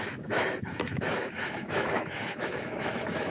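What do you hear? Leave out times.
Mountain-bike rider panting hard in quick rhythmic breaths while descending a dirt trail at race pace, mixed with tyre and bike noise over the ground.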